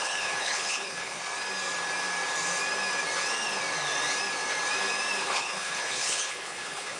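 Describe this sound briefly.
Nilfisk GM80 canister vacuum running with a steady high whine while a small turbo brush nozzle is worked over a fabric cushion. The pitch of the nozzle wavers up and down as it is pushed and pulled.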